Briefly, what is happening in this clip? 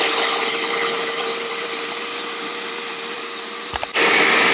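Bissell SpotClean portable carpet cleaner running, its motor whining steadily under a loud rush of suction as the hand nozzle draws spilled iced coffee out of a rug.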